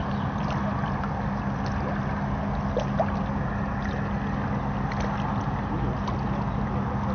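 A distant engine's steady low drone over an outdoor background hiss, with two soft knocks close together about three seconds in.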